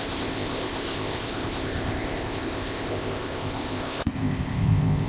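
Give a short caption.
Motor vehicles driving through deep floodwater: engines running under the splash and rush of water pushed aside by the wheels.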